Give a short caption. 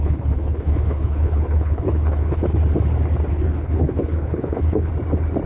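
Steady low rumble of a moving car with irregular gusts of wind buffeting the microphone.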